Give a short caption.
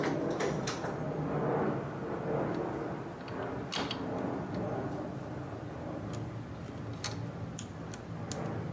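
Scattered light clicks and metal taps of a wrench working the bleeder screw on a rear disc brake caliper while the brakes are bled.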